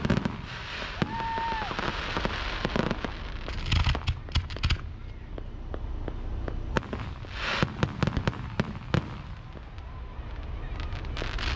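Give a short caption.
Fireworks display.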